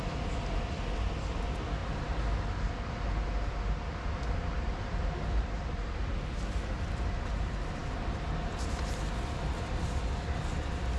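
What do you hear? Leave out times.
Steady low rumble with a faint hum: the background noise of a large store.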